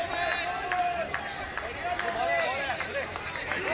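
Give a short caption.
Several people's voices calling out and talking over one another, with a light murmur of more voices behind.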